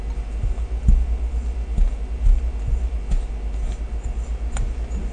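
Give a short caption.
Light clicks and taps at an irregular pace, a dozen or so, over a steady low hum.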